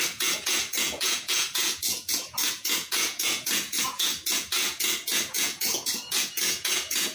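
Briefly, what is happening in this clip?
Fork beating eggs by hand in a bowl.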